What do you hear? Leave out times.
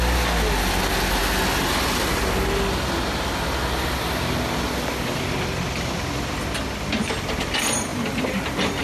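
Diesel engines of a Caterpillar tracked excavator and dump trucks running at a soil-loading site.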